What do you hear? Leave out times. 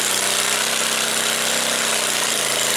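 1973 Briggs and Stratton edger's single-cylinder engine, now fitted with a muffler, being started: a few sputters.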